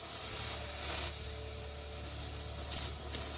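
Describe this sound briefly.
Pneumatic rivet hammer driving a red-hot steel rivet.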